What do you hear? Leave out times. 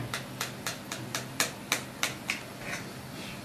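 Knife sawing through a cake.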